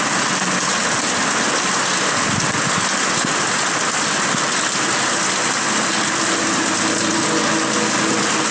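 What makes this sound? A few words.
rain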